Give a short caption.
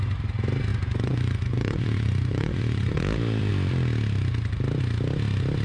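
Yamaha Sniper 155's single-cylinder engine running with no air filter fitted, blipped up and down on the throttle in quick repeated revs. It is a test run on a freshly installed Faito racing ignition coil, and the engine runs on it.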